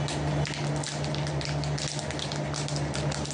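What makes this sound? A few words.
plastic packaging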